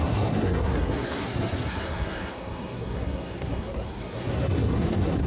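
Wind rumbling unevenly on the microphone over a steady rush of surf, the rumble swelling about four and a half seconds in.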